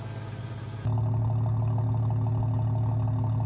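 Golen 4.6 stroker straight-six in a Jeep Cherokee idling steadily just after a cold start. About half a second in it becomes suddenly louder and fuller, heard right at the exhaust tailpipe.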